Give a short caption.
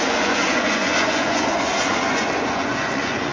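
A formation of aerobatic display jets flying past.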